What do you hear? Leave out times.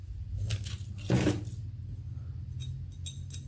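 Transfer paper being slowly peeled off a glass bottle to leave a vinyl decal, giving scattered small crackles and ticks.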